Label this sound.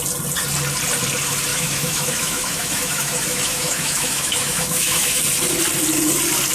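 running water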